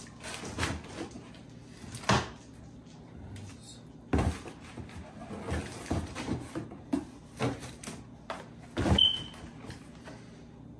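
Plastic cleaning-product bottles and boxes being handled and set down in a cardboard box: scattered knocks, taps and scrapes. The loudest knocks come about two seconds in and about nine seconds in, the second with a short squeak.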